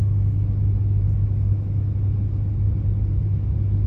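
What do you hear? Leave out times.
Steady low rumble of an Avanti West Coast train running on the rails, heard from inside the passenger cabin.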